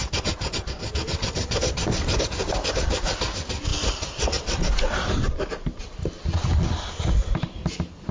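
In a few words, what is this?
rubbing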